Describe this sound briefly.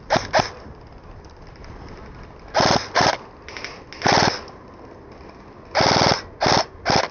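Airsoft electric rifle firing.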